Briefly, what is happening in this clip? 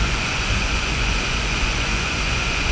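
Waterfall and river water rushing as a steady, even noise.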